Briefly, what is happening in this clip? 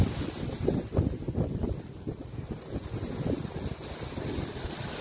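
Wind buffeting the microphone over the steady wash of surf on a beach.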